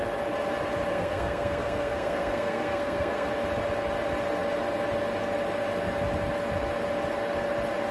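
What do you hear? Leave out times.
Metal lathe cutting a thread along a long steel rod under flood coolant: a steady machine whine over the hiss and splash of coolant and the cut.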